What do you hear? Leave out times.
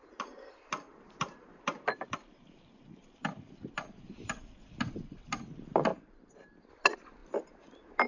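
Wooden spoon clicking and tapping irregularly against clay pots and a small clay spice bowl as spices are scooped and sprinkled.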